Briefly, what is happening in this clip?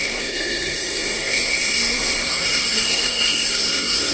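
Makita CL003G 40V max cordless stick vacuum switched on, its motor running with a steady high whine and rush of air.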